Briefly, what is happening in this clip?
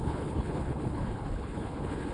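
Steady road and engine noise heard from inside a car cruising at speed on a dual carriageway: a low rumble of tyres and engine.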